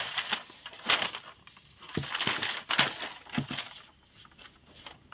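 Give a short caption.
Large sheet of stiff kraft pattern paper being unrolled and spread flat by hand, crinkling and crackling in several irregular rustles.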